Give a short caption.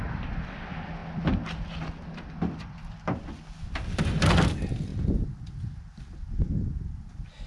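A heavy maple log being levered and rolled off a pickup's tailgate onto wooden log skids: repeated loud wooden knocks and thuds with scraping and clatter between.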